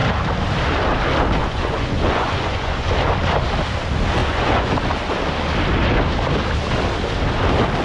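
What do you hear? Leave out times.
Steady wind buffeting the microphone over rushing, splashing sea water alongside a moving boat.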